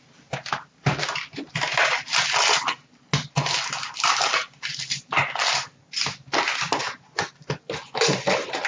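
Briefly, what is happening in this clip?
Hockey card pack wrappers being torn open and crinkled, with the cards handled and shuffled.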